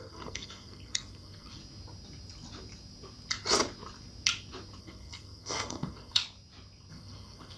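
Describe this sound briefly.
Eating by hand: fingers mixing rice on a plate and mouth sounds of chewing and smacking, as scattered short clicks with a few louder smacks.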